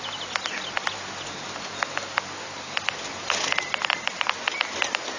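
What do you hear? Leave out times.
Pony trotting in harness with a four-wheeled carriage.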